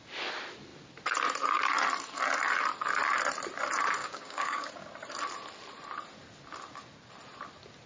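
Kitten clawing and scrabbling at the hessian mat of a cat rocker toy: rough scratching and rustling that starts suddenly, then thins out into a few light scuffs.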